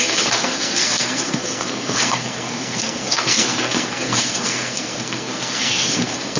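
Cardstock being scored with a bone folder in a scoring board's groove, then folded and creased along the score lines: faint, scattered scratchy rubs and paper rustles.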